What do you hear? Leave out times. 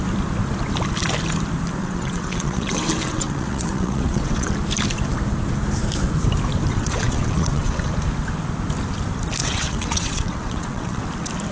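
Wind rumbling steadily on a GoPro's microphone, with small waves lapping at the sandy shoreline in short, scattered splashes.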